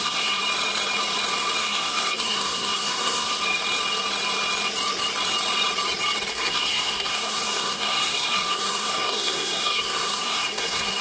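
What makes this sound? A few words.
die grinder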